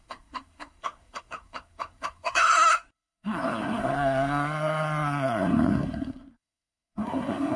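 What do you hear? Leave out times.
Chicks peeping.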